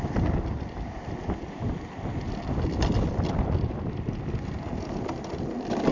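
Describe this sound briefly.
Wind buffeting the microphone over the rumble and rattle of a homemade electric go-kart, driven by hoverboard hub motors, rolling over a paved path, with many small knocks from bumps in the surface.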